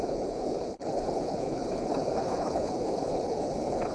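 Steady rush of river water pouring over a dam spillway, cutting out for an instant about half a second in. A few faint clicks near the end.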